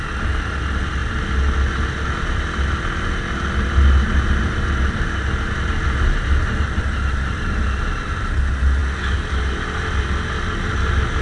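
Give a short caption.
Motorcycle ridden on the road.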